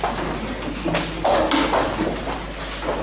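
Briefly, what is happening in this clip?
Scattered knocks, shuffling and paper rustling as people move about and settle in a hall, with brief murmured voices.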